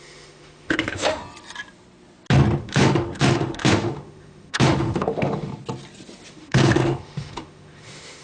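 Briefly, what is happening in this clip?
Irregular knocks and clunks of objects being handled and set down at a stainless steel kitchen sink, among them a metal bottle.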